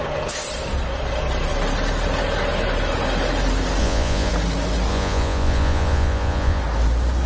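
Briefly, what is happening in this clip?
A heavy truck's engine running steadily.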